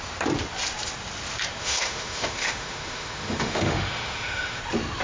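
Scattered knocks and clunks of painted wooden rack pieces with metal brackets being handled and set into a pickup truck bed, the loudest about two seconds in and again near four seconds.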